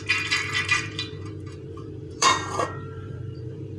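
Metal cookware clattering against a metal cooking pot: a short rattling clatter, then a single sharp clank that rings briefly about two and a half seconds in, followed by a smaller knock.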